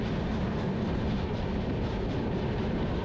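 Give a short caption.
Duranto Express passenger train running along the rails, heard from beside the coach: a loud, steady noise of wheels on track with a faint clickety-clack.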